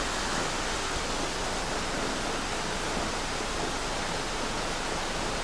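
Steady, even rushing noise with no separate sounds standing out in it.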